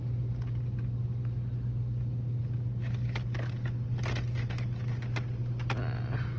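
Steady low hum throughout, with a few scattered light clicks and crinkles, mostly in the second half, of plastic toothbrush packages being handled.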